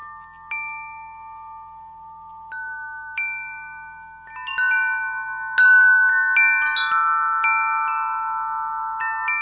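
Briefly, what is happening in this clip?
Wind chimes ringing, struck at irregular moments, each strike leaving several clear pitches that ring on and fade slowly.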